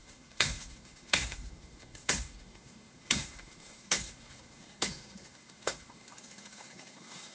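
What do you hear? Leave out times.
A bamboo stem being chopped at its base.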